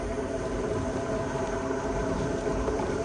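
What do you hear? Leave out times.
Pottery wheel running with a steady hum while a wire loop trimming tool shaves a continuous ribbon of clay from the base of an upside-down bowl, a soft, even scraping.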